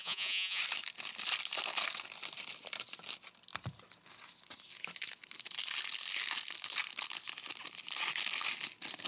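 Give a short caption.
2018 Diamond Kings hobby pack wrappers crinkling and tearing open, in several bursts of rustling with quieter gaps between.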